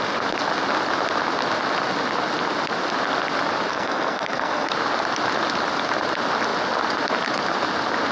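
Steady rain falling, with scattered sharp ticks of single drops striking close by.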